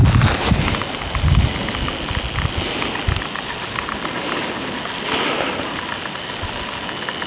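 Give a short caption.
Wind buffeting the camera microphone.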